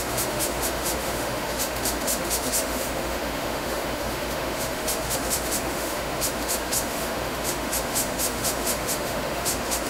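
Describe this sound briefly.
Felt-tip marker scratching faintly on paper as letters are colored in, in runs of quick back-and-forth strokes broken by short pauses.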